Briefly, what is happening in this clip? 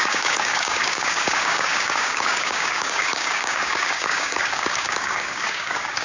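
Audience applauding.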